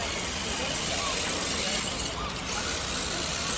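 Steady rumbling wind noise on the microphone outdoors, with faint voices behind it.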